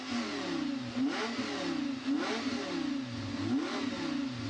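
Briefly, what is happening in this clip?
Audi R8's 5.2-litre V10 with a Fi valvetronic cat-back exhaust and catless downpipes, valves closed, free-revving at a standstill. It idles steadily.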